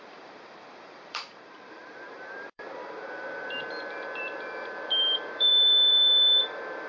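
Anycubic Chiron 3D printer starting up: over a steady hum, a single click, a few faint short chirps, then a short beep and a long steady high beep of about a second from the printer, as its touchscreen comes up.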